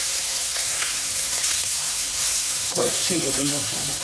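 Vegetables sizzling in a nonstick frying pan as they are stirred with a wooden spatula, with faint scraping ticks. A short voice-like sound, the loudest thing heard, comes about three seconds in.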